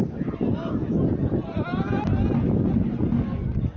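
Players and spectators shouting and calling at a football match, overlapping voices with no clear words and one drawn-out call about two seconds in. A single sharp click comes near the middle.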